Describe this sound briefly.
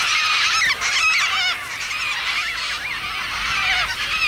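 A group of Major Mitchell's cockatoos calling, many wavering calls overlapping.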